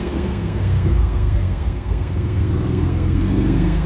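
A steady low rumble, growing stronger about a second in.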